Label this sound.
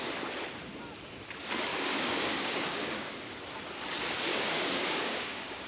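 ocean waves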